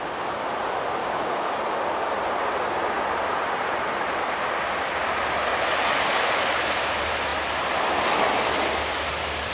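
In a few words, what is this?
aircraft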